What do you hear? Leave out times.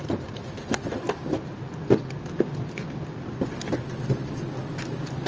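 Light, irregular clicks and taps of small plastic parts being handled as yellow plastic gear motors and their mounting tabs are fitted to a robot chassis plate.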